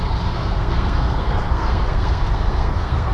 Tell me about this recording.
07:00 Berlin, Buch, Moorlinse - pond, wetland ambience